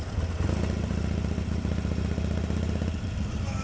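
Harley-Davidson Sportster's air-cooled V-twin running at low speed with a steady low rumble, filling out slightly about half a second in.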